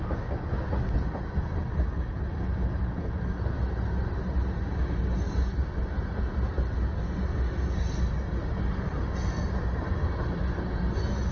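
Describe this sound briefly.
Freight train tank cars rolling past: a steady rumble of steel wheels on the rails.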